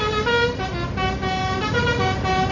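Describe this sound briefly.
Bus 'telolet' multi-tone horn playing a tune.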